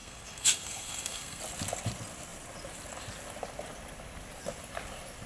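Scattered small clicks, scrapes and squeaks as a freshly slaughtered goat is held down and cut on banana leaves, with one sharp click about half a second in.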